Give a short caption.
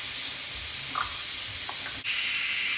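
Steady hiss of steam escaping from an Atomic stovetop espresso machine, now holding full pressure after new seals.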